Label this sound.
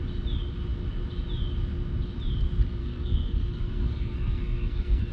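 bird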